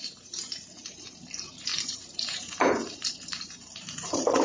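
Melted butter sizzling and crackling softly in a frying pan as minced garlic is tipped in, with two louder clunks, one about three seconds in and one near the end.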